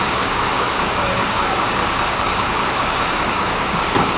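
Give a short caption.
Steady drone of street traffic and idling vehicle engines.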